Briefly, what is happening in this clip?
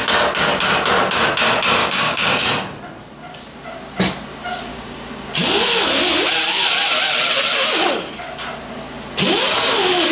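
Small handheld disc grinder grinding down fresh welds on steel body panel, its pitch wavering as it bites.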